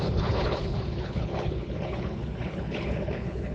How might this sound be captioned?
Sound effects > Vehicles
AEROMil-CU VF17 Fighter Squadron Pass By Nicholas Judy TDC
A VF-17 fighter squadron passing by. Recorded at the Military Aviation Museum at Virginia Beach in Summer 2021.